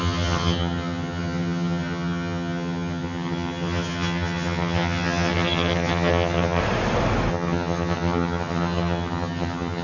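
Street traffic: a motor vehicle's engine running close by over steady road noise.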